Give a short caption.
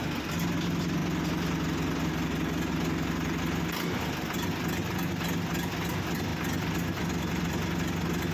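Sonalika tractor's diesel engine running with its silencer removed, open exhaust, at a loud, steady idle.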